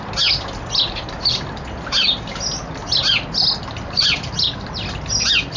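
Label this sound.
sparrow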